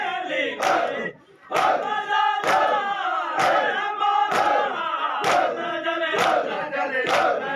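A group of men chanting a mourning lament in unison while beating their chests in matam, the hand slaps landing together about once a second between the chanted lines.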